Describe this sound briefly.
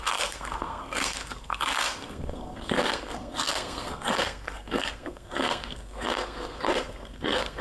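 Crunching and chewing of crispy pata, deep-fried pork knuckle with crackling skin.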